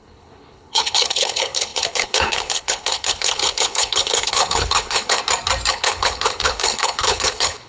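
Metal balloon whisk beating egg white in a glass bowl, a fast, even clatter of wire against glass at about six strokes a second, whipping it into meringue. It starts about a second in and stops shortly before the end.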